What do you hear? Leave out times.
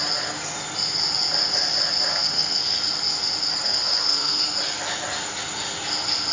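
Night insects trilling.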